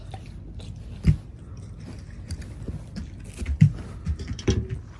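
A pet biting and chewing at a pair of eyeglasses: irregular small crunches and clicks, with louder knocks about a second in and again near four seconds.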